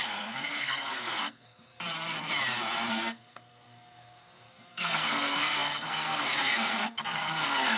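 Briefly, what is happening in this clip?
A run of sharp metal taps and knocks.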